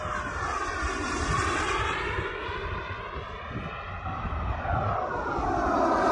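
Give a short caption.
Model turbine jets making two fast passes, one after the other: a high turbine whine over a loud rushing jet blast.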